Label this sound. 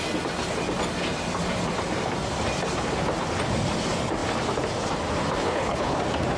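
steam locomotive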